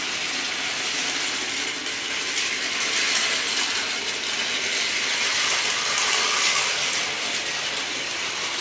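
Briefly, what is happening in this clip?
Battery-powered Plarail (Tomy Trackmaster) toy trains running on plastic track: a steady whirring, rattling clatter of small geared motors and wheels with dense fine clicking.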